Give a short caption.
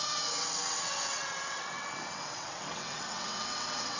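Walkera V120D02S micro electric RC helicopter flying aerobatics.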